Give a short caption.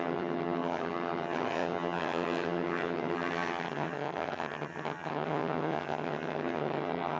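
Lucas Oil Crusader monster truck's supercharged V8 engine running loud, revving up and down as the truck jumps and drives over the dirt.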